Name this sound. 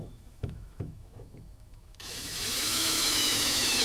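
power drill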